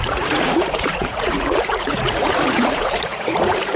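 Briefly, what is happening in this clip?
Kayak paddle strokes on calm water: the blade dips and splashes, and water trickles and drips off it, with a few sharp knocks among the strokes.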